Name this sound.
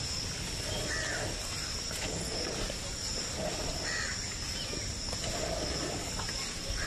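hand milking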